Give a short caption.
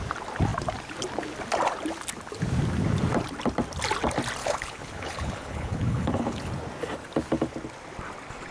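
Kayak paddling in calm sea water close to the microphone: paddle blades dipping and splashing, with water dripping and lapping against the hull.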